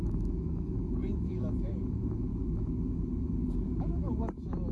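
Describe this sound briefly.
Car cabin noise while driving: a steady low rumble of engine and road.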